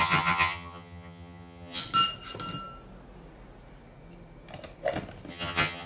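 A metal spoon clinking and tapping against the clear bowl of a small electric food chopper, one ringing clink near the middle, followed by knocks as the lid is fitted. Right at the end the chopper's motor starts to blend basil, pine nuts and Parmesan into pesto.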